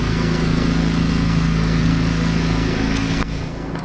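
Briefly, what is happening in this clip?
An engine running steadily with an even, low hum under a noisy hiss.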